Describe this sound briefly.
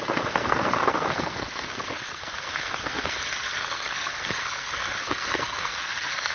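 Car driving on a wet road, heard from inside the cabin: steady road and engine noise that dips slightly a couple of times.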